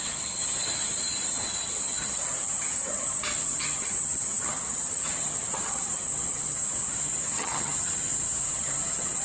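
Steady high-pitched insect drone, like crickets, with a few faint short chirps scattered through it.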